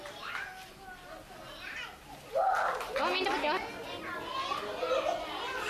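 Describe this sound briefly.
Many young children chattering and calling out at once.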